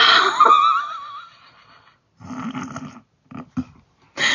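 A woman laughing: a loud breathy burst at the start with a thin wavering squeal in it, then a few quieter breathy laughs.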